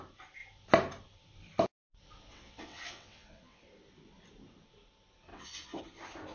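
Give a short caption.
A cleaver chopping eggplant into strips on a wooden chopping board.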